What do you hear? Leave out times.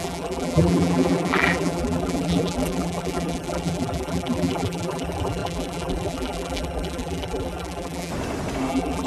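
Layered pirate-ship sea ambience: a steady rushing wash of sea and weather noise.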